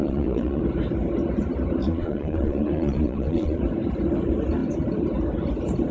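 Jet airliner cabin noise while taxiing: a steady engine drone with a pronounced mid-low hum and a low rumble, heard from inside the cabin over the wing.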